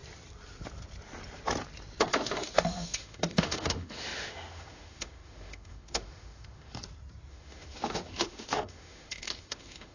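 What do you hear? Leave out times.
Handling noise of jump-starter cables and their metal clamps: irregular clicks, knocks and rattles as the clamps are carried and moved about.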